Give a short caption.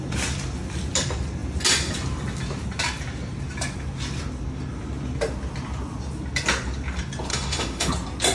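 Brass mortise lockset hardware being handled and fitted on a door: irregular clicks, taps and small metal knocks.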